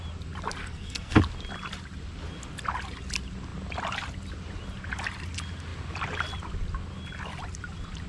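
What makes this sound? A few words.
kayak paddle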